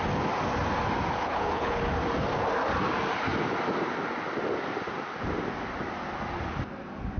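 A tram passing close by on its rails: a loud rumble of wheels on track with a faint steady motor whine that dies away, the noise easing off over the following seconds. About six and a half seconds in it drops abruptly to quieter street noise.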